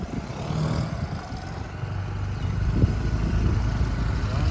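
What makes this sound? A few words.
motorbike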